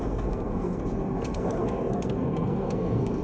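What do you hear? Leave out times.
Car driving slowly over a snow-packed, rutted street, heard from inside the car: a steady low rumble of engine and road noise with scattered sharp crackles from the tyres on the packed snow.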